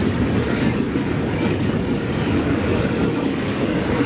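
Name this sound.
freight train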